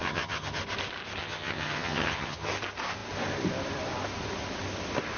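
10 mm gravel pouring from a bulk bag into a truck bed. At first separate stones rattle down. From about one and a half seconds in it becomes a dense, steady rushing hiss as the full flow of stone lands on the growing pile.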